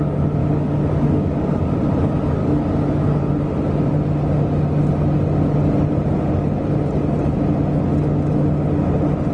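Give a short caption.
Cabin noise of a LET L-410 Turbolet in flight: a steady drone of its twin turboprop engines and propellers with a continuous hum.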